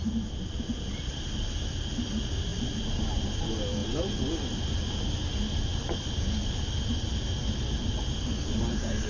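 Steady low engine and road rumble heard inside a coach bus moving slowly in heavy traffic, with a steady high-pitched whine over it.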